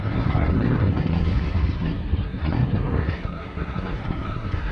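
Wind rumbling on a GoPro action camera's microphone, a steady low buffeting.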